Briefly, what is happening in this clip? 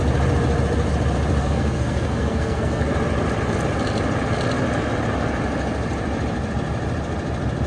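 Heavy transport truck's diesel engine running with a low rumble that grows steadily fainter as it moves away.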